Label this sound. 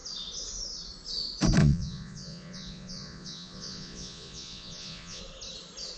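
wildlife chirping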